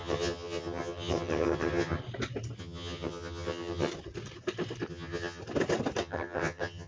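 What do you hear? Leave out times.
Hand screwdriver turning out the screws that hold a TV stand leg to the plastic back cover: faint, irregular small clicks and scrapes of metal on screw heads and plastic.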